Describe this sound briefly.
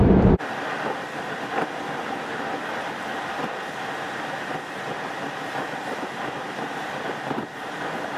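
Steady road and tyre noise inside the cabin of a Tesla electric car while it drives, with no engine sound.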